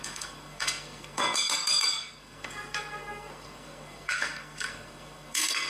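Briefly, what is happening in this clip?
Metal spoon clinking and tapping against a ceramic bowl in several quick bursts, each with a short ring, as chocolate pudding is scraped off the spoon into whipped cream.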